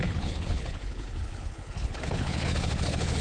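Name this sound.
minibike engine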